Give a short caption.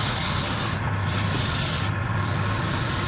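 Sandpaper held by hand against a wooden vessel spinning on a lathe.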